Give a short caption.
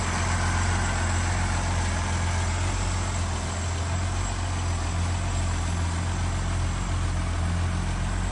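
1966 Mercedes-Benz engine idling steadily, with an even low hum.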